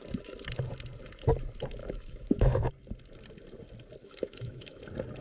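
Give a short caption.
Water heard from an underwater camera: muffled sloshing and gurgling with scattered small knocks and clicks.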